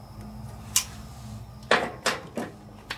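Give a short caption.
Scattered light clicks and taps of hands working on a riding mower engine's newly fitted carburetor and its fuel line and linkage.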